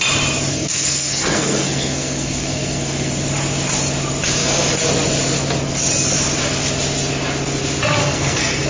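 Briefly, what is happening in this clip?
Pneumatic cylinders of a single-head PVC window welding machine working as the pressing plate and clamps close on the profile.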